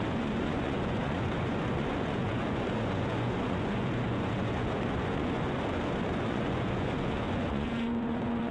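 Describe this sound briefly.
Onboard sound of a radio-controlled Edge 540 model aeroplane in flight: its motor and propeller running under a steady rush of air over the camera.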